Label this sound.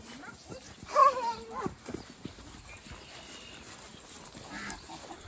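farm animal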